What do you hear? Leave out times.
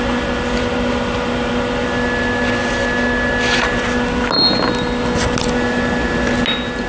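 Scattered metallic clinks and knocks of steel tubing and bender parts being handled.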